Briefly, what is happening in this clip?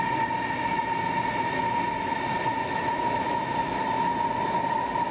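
CRH high-speed electric train pulling out.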